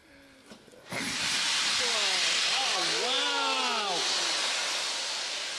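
Steam locomotive 60103 Flying Scotsman starts a loud, steady hiss of escaping steam about half a second in, from steam venting at its cylinders as it readies to move off.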